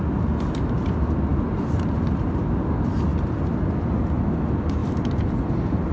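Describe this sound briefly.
Steady cabin noise of an Airbus A320-214 in flight: the low, even rush of airflow and its CFM56 engines, with a faint steady hum. A few light paper taps and rustles from handling a magazine's pages.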